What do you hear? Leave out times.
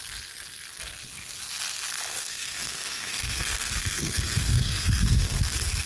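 Pieces of dove meat frying in oil in a small pan over a wood fire, a steady sizzle, with low knocks and rumbles now and then.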